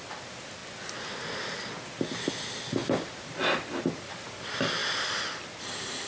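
Light clicks and taps of a table knife and banana pieces against a dinner plate as a peeled banana is sliced lengthwise and the strips are laid on bread. There are about half a dozen clicks between one and a half and four and a half seconds in, with soft hissy noise between them.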